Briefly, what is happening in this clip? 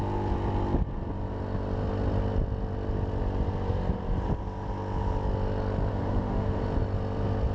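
Honda Zoomer-X scooter's small single-cylinder engine running steadily under way, its note shifting a little in pitch now and then.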